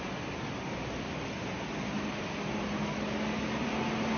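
Traffic on a rain-soaked road under steady rain: a continuous hiss of rain and tyres on wet tarmac. A vehicle's low engine hum grows louder over the last couple of seconds.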